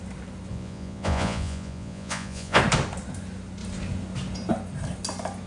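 Spoon clinking against a bowl while stirring a thick sugar-and-milk glaze: a few scattered knocks, the loudest about two and a half seconds in, then quick regular clinks, about three a second, from about four and a half seconds in.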